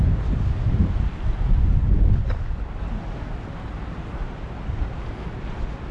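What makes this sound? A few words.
wind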